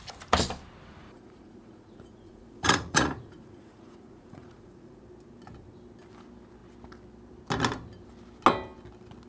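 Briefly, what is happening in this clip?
Whole tomatillos and jalapeño chiles dropped one at a time into an enamel-coated pot, each landing with a sharp knock against the pot and the produce already in it: about eight knocks at uneven intervals, over a faint steady hum.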